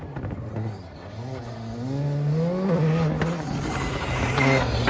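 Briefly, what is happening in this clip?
Rally cars driven hard through tight turns, engines revving with the pitch repeatedly climbing and dropping through gear changes, swelling loudest as each car comes closest.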